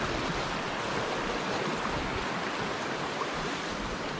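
Creek water flowing steadily, an even, unbroken rush of noise.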